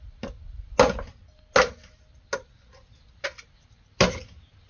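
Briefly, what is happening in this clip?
Chopping with a blade.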